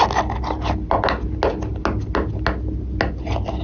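Zipper of a silicone pop-it coin purse drawn briefly, then a series of about seven sharp clicks as the purse is handled.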